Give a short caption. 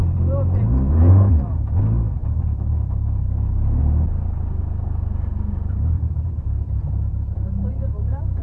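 Škoda 130 rally car's rear-mounted four-cylinder engine heard from inside the cabin.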